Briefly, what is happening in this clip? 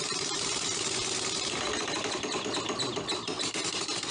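Homemade two-cylinder compressed-air engine running on shop air, with a rapid, steady chatter of exhaust puffs over a loud hiss of escaping air. Both cylinders are working together now that a leather washer that had blocked one cylinder's intake hole has been removed.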